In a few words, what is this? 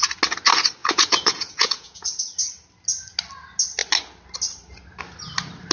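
scraping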